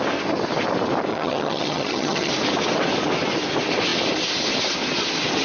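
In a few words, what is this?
steam train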